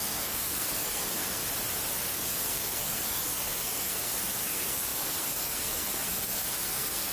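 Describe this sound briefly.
CNC plasma torch cutting 5/8-inch steel plate.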